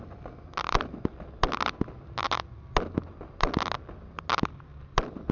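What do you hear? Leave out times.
A continuous barrage of pyrotechnic bangs, like firecrackers, set off to stage a mock battle.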